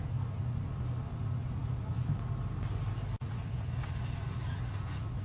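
Steady low machine hum of café equipment, with a few faint light taps of the metal scoop and tongs as berry toppings are placed on a cream-topped waffle.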